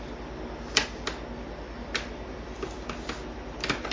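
A handful of faint, separate clicks or taps, the clearest about a second in, over a faint low hum.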